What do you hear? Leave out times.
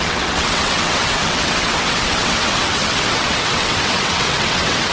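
Waterfall pouring down: a steady, loud, unbroken rush of falling water.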